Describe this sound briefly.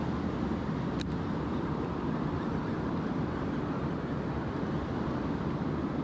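Steady rushing of a river running fast over rocks and through riffles.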